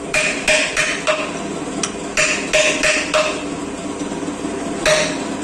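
Hand hammer striking metal at the crankshaft hub of an engine block's flywheel housing, each blow ringing metallically. The blows come in two runs of four, about three a second, with a single blow near the end.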